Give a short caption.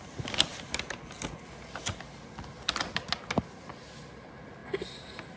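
Irregular light clicks and taps from hands working an interactive exhibit table, pressing its push buttons and moving its game pieces.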